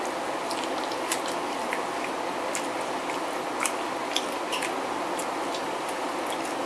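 A person chewing and biting into chicken wings: scattered wet mouth clicks and smacks over a steady background hiss, the loudest click about six and a half seconds in.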